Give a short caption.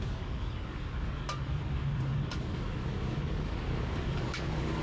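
Food frying and sizzling in a pan with utensils stirring and clinking, over a steady low rumble.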